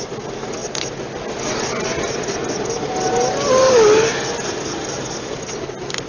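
Crickets chirping in a steady, regular pulse over a continuous hiss. A short wavering call rises and falls about three and a half seconds in, and there are two brief clicks.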